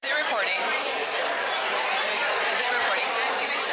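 Busy restaurant dining room: many diners talking at once in a steady hubbub of overlapping voices. The sound drops out completely for a moment right at the start, then the chatter comes back.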